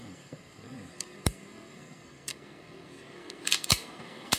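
Chrome Beretta M92 airsoft pistol's hammer and action being worked by hand: sharp metallic clicks, the loudest about one and a half seconds in, then a faint one and a quick cluster of clicks near the end.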